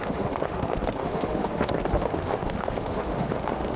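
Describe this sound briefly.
Steady bubbling, liquid sound: a continuous mass of small pops and fizz, with no speech. It serves as the background track of a subliminal audio.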